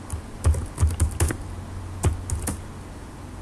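Computer keyboard being typed on: a quick run of about a dozen sharp keystrokes between about half a second and two and a half seconds in, over a steady low hum.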